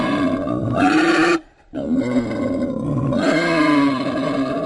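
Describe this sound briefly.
Wild boar calls.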